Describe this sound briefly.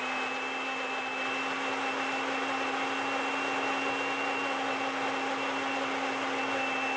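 Electric countertop blender running, liquefying a burger, fries and milkshake.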